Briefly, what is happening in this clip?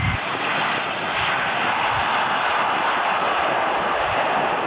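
Boeing 737-700 airliner's CFM56 turbofan engines at takeoff thrust as the jet rolls, lifts off and climbs away.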